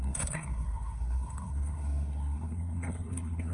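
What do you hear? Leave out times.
Concrete pump's engine running steadily, a continuous low hum with a few steady tones.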